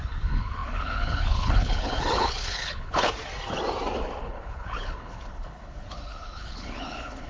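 Brushless electric motor of a Traxxas Rustler 4x4 VXL RC stadium truck whining as the truck accelerates and lets off, its pitch rising and falling again and again, with a sharp knock about three seconds in. Wind rumbles on the microphone.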